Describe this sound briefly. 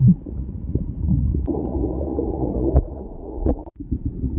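Muffled underwater sound of a submerged camera: a continuous low churn of moving water with irregular knocks and bumps.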